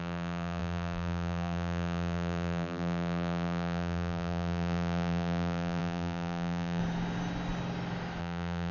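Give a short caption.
Chevrolet Duramax 6.6 L diesel in a Silverado 2500HD with an aftermarket exhaust, running on a chassis dyno.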